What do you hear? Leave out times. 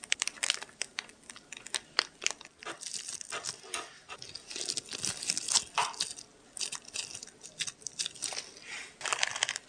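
Plastic piping bag crinkling and squelching as cream-cheese whipped cream is squeezed out over Oreo cookies, in irregular crackles throughout.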